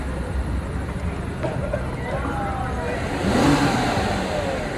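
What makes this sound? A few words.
car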